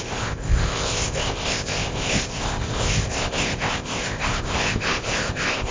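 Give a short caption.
Scrubbing of wet, soapy tiles.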